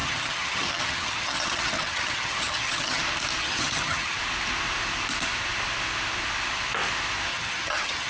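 Small hard tablets clicking and rattling in a plastic jar as a hand rummages through them, followed by two louder single knocks near the end.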